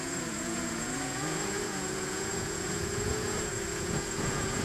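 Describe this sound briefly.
FPV hexacopter's six motors and propellers whining.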